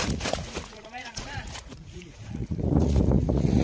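Several people's voices calling out in the first half, then a loud, dense rushing noise for the last second and a half.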